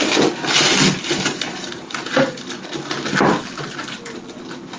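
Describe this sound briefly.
Clear plastic film crinkling and rustling in irregular bursts as it is pulled off and bunched around an acrylic display case.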